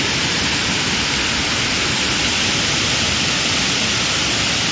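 Steady, even hiss of rushing water at the dam.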